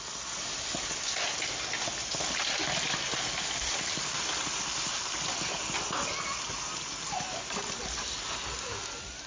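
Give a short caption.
A bhatura deep-frying in hot oil, sizzling steadily, with a few sharp clicks of a metal slotted spoon against the pan.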